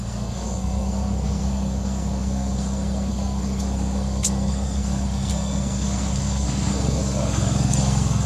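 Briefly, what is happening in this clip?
A steady low engine hum, as from a motor idling nearby, with faint voices in the background.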